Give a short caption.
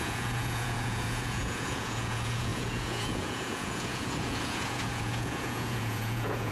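Heavy diesel machinery working: excavator and dump truck engines running.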